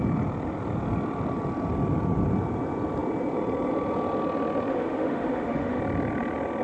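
MD 520N NOTAR helicopter hovering: its turbine engine gives a steady high whine over the rumbling beat of the main rotor. The whine grows clearer about a second in.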